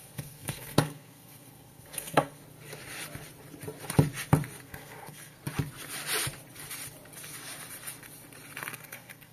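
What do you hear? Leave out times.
Handling noise of a fabric waist bag and a strap: scattered taps, clicks and rustles as the strap is pushed through the webbing loop on the back of the bag.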